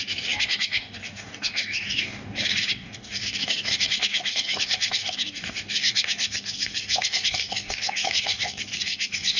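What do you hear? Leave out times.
A crowd of young common mynas calling together in a continuous, rapid chatter: the food-begging calls of fledglings gaping for food.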